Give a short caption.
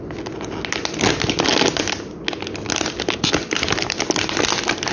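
Blind-box packaging handled and torn open by hand: a cardboard box and its foil inner bag crinkling and tearing in irregular bursts with short pauses between.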